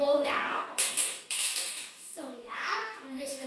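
A girl speaking in short phrases that the recogniser did not catch.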